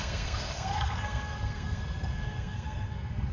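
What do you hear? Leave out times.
Battery-powered RC Mini Mono monohull speedboat running at speed.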